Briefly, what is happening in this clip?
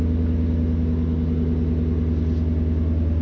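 Dodge Charger engine starting.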